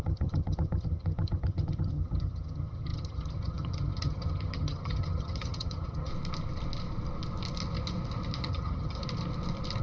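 Underwater audio of a motor: a deep rumble that pulses evenly at about eight beats a second, which cuts off about two and a half seconds in. It leaves a hiss with scattered faint crackling clicks.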